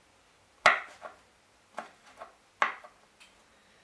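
Kitchen knife chopping a garlic clove on a wooden chopping board: about four sharp, separate knocks of the blade on the board, roughly a second apart, the first the loudest, with a few lighter taps between.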